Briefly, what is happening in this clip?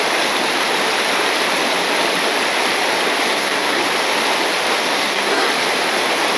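Waterfall and shallow river rapids rushing steadily: a constant, even roar of falling and tumbling water.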